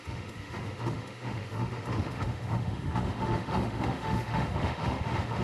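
Cast-iron bevel gears, lifting screws and shaft of an old rolling planer's table-raising mechanism clattering as its handwheel is spun by hand, the gears freshly sprayed with lubricant. A fast rattle of clicks and a low rumble, getting louder about one and a half seconds in.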